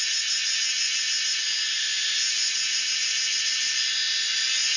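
A steady, high-pitched hiss that does not change.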